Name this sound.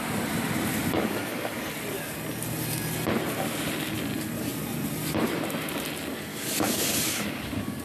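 fireworks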